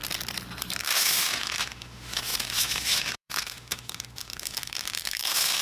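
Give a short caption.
Plastic packets of rubber jig skirt strands crinkling and rustling as they are handled and opened, in quick irregular crackles.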